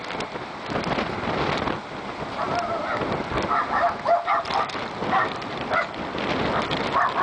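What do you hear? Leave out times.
Steady rain and wind noise on the microphone during a tropical storm, with cars passing on a wet highway.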